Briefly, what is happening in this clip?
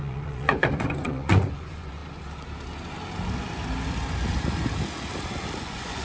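Rear-load garbage truck running its packer cycle: the engine speeds up in steps and holds while the hydraulic packer blade sweeps and compacts the load.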